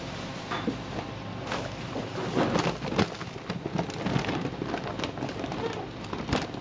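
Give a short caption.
Bakery kitchen work noise: irregular clattering and knocking of tools and trays over a steady noisy background.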